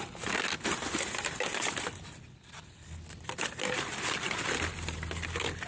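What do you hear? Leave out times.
Plastic rubbish bags and dry leaves crinkling and rustling as a hand shifts a stack of discarded phones, with several sharp clicks scattered through.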